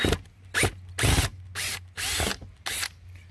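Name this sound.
cordless drill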